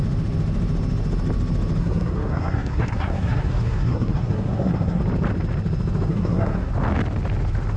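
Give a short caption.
Robinson R44 helicopter's rotor and engine running steadily in flight, heard from inside the cabin with the side open to the wind.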